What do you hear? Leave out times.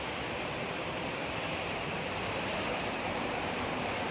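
Steady road traffic noise from city streets.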